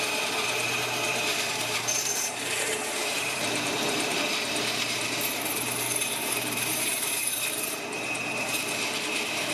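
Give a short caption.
Craftsman 10-inch band saw running steadily as its blade cuts through a wine cork pushed on a crosscut sled.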